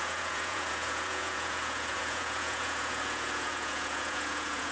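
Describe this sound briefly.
2009 BMW 328i's N52 inline-six idling steadily just after starting. It has a new ignition coil and spark plug in cylinder 6, fitted to cure a cylinder 6 misfire.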